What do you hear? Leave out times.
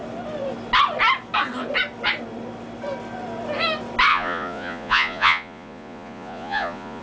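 Dachshund puppies yipping and barking while play-fighting. The calls are short and high-pitched and come in quick clusters of several, with brief pauses between.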